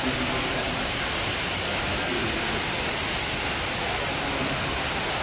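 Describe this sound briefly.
The Rain Vortex, the world's tallest indoor waterfall, pouring as a heavy curtain of water from the roof opening into the pool below: a steady rush of falling and splashing water, with faint voices of onlookers beneath it.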